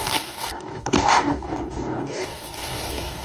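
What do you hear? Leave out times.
Thin plastic packaging crinkling and rustling as it is opened and handled.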